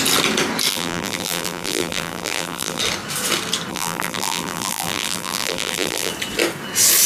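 Close-up mukbang eating sounds: crunching and chewing of crispy pork chicharon, with chopsticks clicking on the plate, and a short slurp of noodles near the end.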